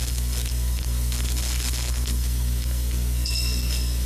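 Steady low electrical hum with static hiss on the recording. A high ringing tone with several pitches begins near the end.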